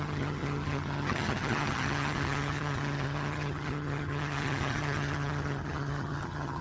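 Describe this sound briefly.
Jet engine of a home-built jet-powered four-wheeler running under way, a loud, steady low droning buzz whose pitch shifts slightly a few times.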